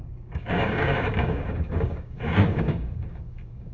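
Rubber dishwasher drain hose rubbing and scraping as it is fed through the hole in the cabinet wall, in two spells: a longer one starting about half a second in and a shorter one a little later.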